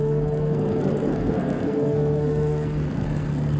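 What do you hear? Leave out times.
Toyota Vios race car's four-cylinder engine heard from inside the cabin, pulling hard with its pitch climbing slowly.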